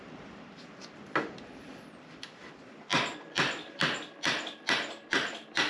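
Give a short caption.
Hammer driving a brass drift against the seized front axle spindle of a Ducati 999S, knocking it out through the wheel bearings.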